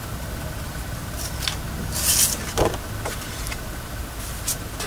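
Sheets of paper being handled and slid across a cutting mat: a few short rustles and light taps, with a longer sliding swish about two seconds in, over a low steady hum.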